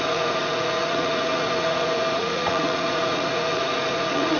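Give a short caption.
Homemade 3D printer running a slow print: its stepper motors give a steady hum and whine made of several held tones that shift in pitch now and then as the head changes moves, with faint ticks.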